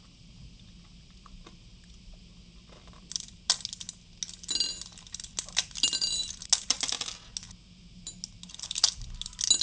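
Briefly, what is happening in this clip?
Candy-coated chocolates being pushed one after another through the foil backing of a ring-shaped plastic blister pack: repeated crackling of plastic and foil, with small clicks as the candies drop onto a ceramic dish.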